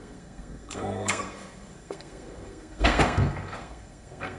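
An apartment doorbell is pressed and gives a short ring about a second in. About three seconds in comes a loud clunk as the front door's latch is released and the door is opened.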